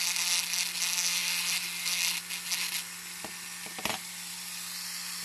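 Small handheld pen-style rotary tool running steadily with a fine bit against the bare diecast metal of a toy truck cab, cleaning leftover residue out of the seams after paint stripping. It cuts off suddenly near the end.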